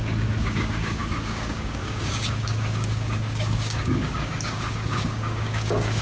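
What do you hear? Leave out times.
Dog panting faintly, over a steady low hum, with scattered light taps.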